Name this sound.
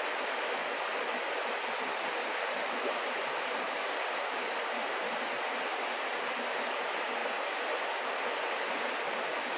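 stream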